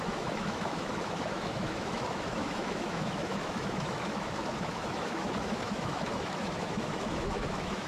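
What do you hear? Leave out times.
Small rocky mountain creek flowing over stones in shallow riffles: a steady sound of running water.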